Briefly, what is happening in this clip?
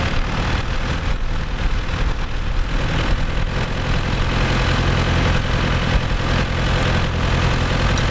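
John Deere tractor's diesel engine idling steadily at close range.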